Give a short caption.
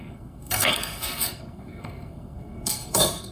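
Fresh green beans being trimmed by hand on a wooden cutting board.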